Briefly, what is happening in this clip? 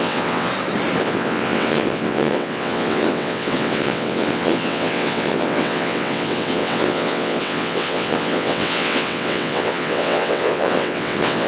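Freight train of tank cars rolling past, with steady wheel-on-rail rumble and rhythmic clatter over the rail joints.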